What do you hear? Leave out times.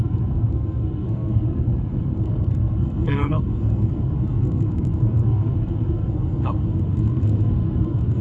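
Steady low rumble of road and engine noise inside a car cabin while driving on a highway.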